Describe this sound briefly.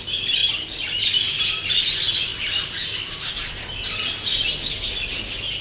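A flock of exhibition budgerigars chattering together: a dense, continuous mix of chirps, warbles and squawks from many birds at once.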